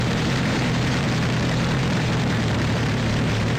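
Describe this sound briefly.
Napier-Bentley's 24-litre W12 Napier aero engine running loud and steady through its short open exhaust stubs.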